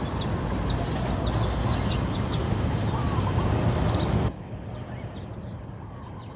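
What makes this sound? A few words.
bird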